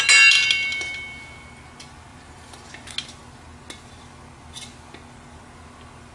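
A utensil clinks sharply against a metal container and rings for about a second and a half. A few faint light clicks follow.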